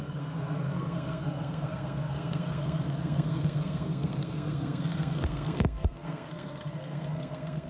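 GrillGun propane torch blowing a steady, loud flame into the charcoal of a kamado grill to light it. A few sharp knocks come about six seconds in, and then the torch runs on a little quieter.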